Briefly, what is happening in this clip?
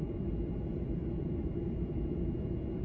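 Cabin noise of a Boeing 737-800 taxiing on the ground: a steady low rumble with its CFM56-7B engines at idle, and a steady high whine above it.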